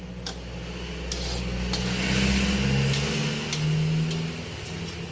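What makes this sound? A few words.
vehicle engine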